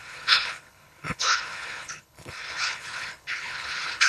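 A person breathing close to the microphone: four short, faint hissing breaths about a second apart.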